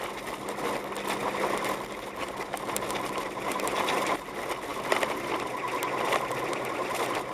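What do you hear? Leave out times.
A car heard from inside its cabin while driving on a snow-covered road: a steady, rapid mechanical buzz over a constant engine hum, with a few brief knocks.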